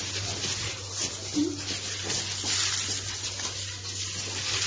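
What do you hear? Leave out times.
Beaten egg-and-milk mixture sizzling as it is poured into a hot frying pan on a gas flame: a steady hiss with faint crackling.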